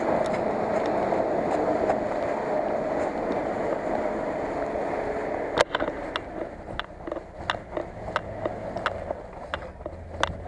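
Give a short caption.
Off-road vehicle engine running steadily under load, mixed with a dense rushing noise.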